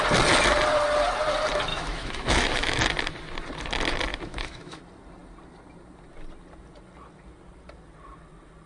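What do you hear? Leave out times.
Dashcam audio inside a car on a wet highway: steady, loud road and wind noise.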